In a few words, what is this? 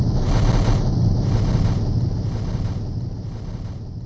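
whoosh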